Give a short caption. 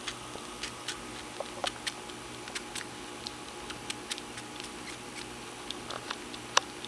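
A kitten suckling on a fleece blanket.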